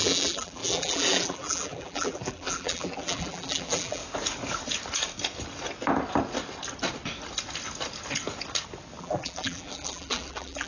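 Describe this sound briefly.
Close-up eating sounds: wet slurping of soup and black bean noodles, chewing and lip smacks, irregular and uneven, with a few louder slurps.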